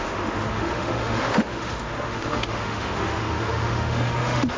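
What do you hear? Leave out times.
The River Dee in spate, fast brown water rushing over its bed in a steady, even noise.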